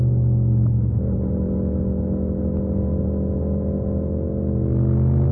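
Yamaha MT-07's 689 cc parallel-twin engine running in fourth gear, its pitch sinking gently as the bike slows, with a change in the note about half a second in, then steadying and rising again near the end.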